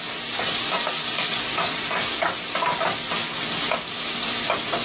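Chopped bacon sizzling in its rendered fat in a stainless steel pan, a wooden spoon stirring it and tapping against the pan about twice a second.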